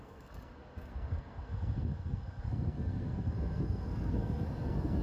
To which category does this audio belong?
Soundscapes > Urban